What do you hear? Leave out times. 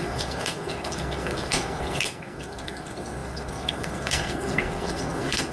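Tap water running steadily onto a wooden cutting board, with sharp, irregular clicks and cracks as a swimming crab's shell and legs are cut and broken apart by hand with a metal tool.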